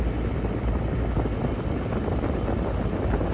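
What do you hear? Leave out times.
Pickup truck driving on an icy, snow-packed road.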